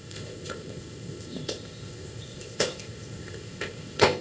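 Small scattered clicks and ticks of a Phillips screwdriver working the tiny screws out of a phone's frame. There is a sharper click about three seconds in and a louder one just after four seconds.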